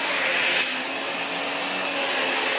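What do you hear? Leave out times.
Vacuum cleaner running steadily.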